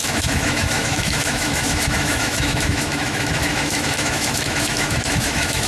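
Paper banknotes being handled and folded by hand, with light crinkles and taps every second or so, over a steady low machine hum.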